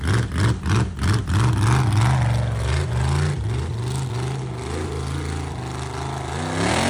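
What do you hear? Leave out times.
Rock bouncer buggy engines running loud and low.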